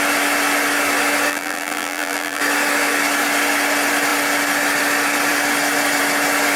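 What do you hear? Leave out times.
Handheld craft heat tool blowing steadily to dry freshly applied chalk paste.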